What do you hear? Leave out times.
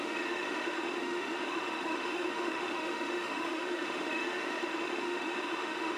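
Gas combi boiler firing up.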